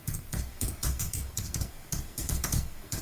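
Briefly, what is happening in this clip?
Typing on a computer keyboard.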